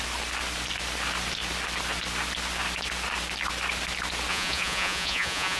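Soft, scattered clicks and brief squeaky chirps from an old 16mm film soundtrack, over a steady low hum.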